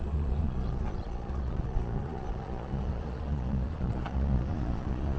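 Riding bicycle heard from its handlebar: a steady low rumble of tyres rolling on the road mixed with wind on the microphone, with a few faint clicks and rattles from the bike.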